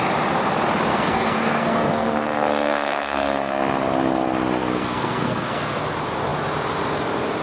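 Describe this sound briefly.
Single-engine propeller aircraft flying by with a steady engine drone.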